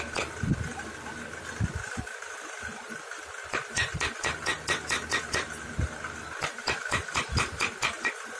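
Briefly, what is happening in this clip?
Wooden mallet tapping a carving chisel into hardwood.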